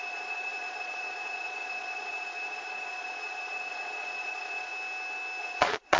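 Helicopter cabin noise during takeoff, heard through the headset intercom: a steady hiss with a constant high whine and no rotor beat. Near the end it cuts out sharply a few times.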